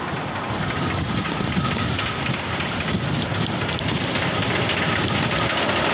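Victorian Railways Y class 0-6-0 steam locomotive Y112 working hard up a steep 1 in 52 grade with a train of carriages, getting louder as it approaches.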